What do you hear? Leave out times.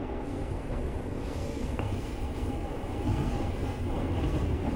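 Running sound of a JR 211 series electric train heard from inside the car: a steady rumble of wheels on rail with clickety-clack at the rail joints.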